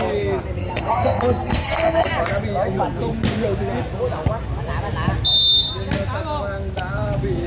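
A ball is struck hard several times in a rally, a string of sharp smacks with the strongest about three seconds in, under constant crowd chatter and calls. A short, shrill whistle blast sounds about five seconds in.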